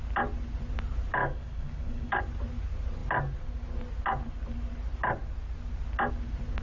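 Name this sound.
clock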